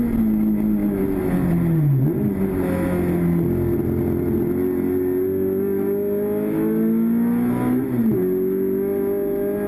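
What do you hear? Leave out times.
Classic Mini race car's A-series four-cylinder engine at racing revs, heard from inside the cabin.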